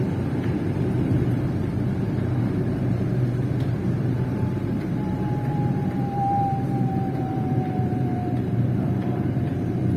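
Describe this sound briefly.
SRT Red Line electric commuter train running, heard from on board.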